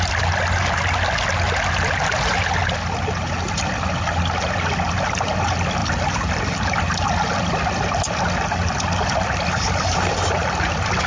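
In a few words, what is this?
running water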